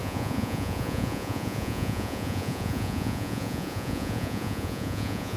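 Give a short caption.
Steady low hum of refrigerated display coolers and air conditioning.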